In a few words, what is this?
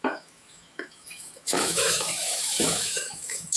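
paper wrapping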